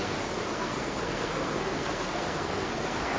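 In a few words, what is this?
ambient noise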